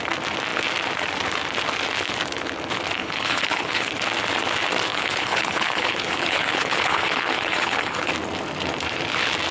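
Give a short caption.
Bicycle tyres rolling over a gravel path: a continuous crunching hiss full of small clicks from the stones.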